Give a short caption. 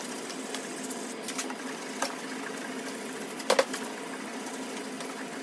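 Steady low hum.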